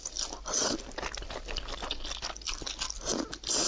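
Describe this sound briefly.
Wide flat noodles in sesame paste sauce being slurped into the mouth in several long slurps, with wet chewing and small mouth clicks in between, close to the microphone.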